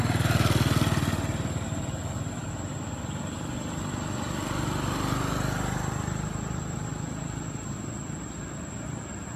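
A motor vehicle's engine passing on the road, loudest about half a second in and then fading, with a second, quieter swell around five seconds in.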